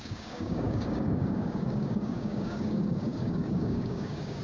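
Heavy rain pouring down, with a deep rumble of thunder that swells in about half a second in and keeps rolling over the downpour.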